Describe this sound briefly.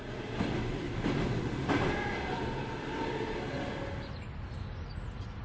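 Passing passenger train.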